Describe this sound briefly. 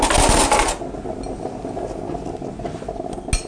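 Cutlery scraping and clinking on a china plate.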